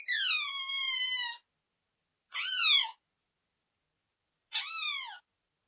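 Kitten meowing: three high-pitched calls that fall in pitch, the first long and drawn out, the next two short.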